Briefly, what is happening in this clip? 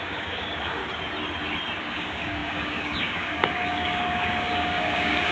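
A rail track-maintenance machine's engine approaching along the line.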